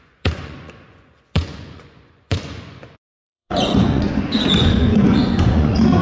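Basketball game sound in a gymnasium. Three sharp thuds about a second apart, each echoing off the hall. Then, from about three and a half seconds in, a ball dribbling on the hardwood court amid sneaker squeaks and crowd noise.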